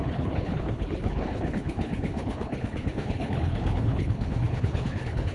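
A small vehicle engine running steadily close by, with a fast, even pulsing.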